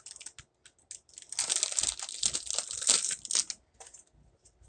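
Crinkling and rustling of paper and packaging being handled, with a loud stretch of crinkling in the middle and small rustles before and after.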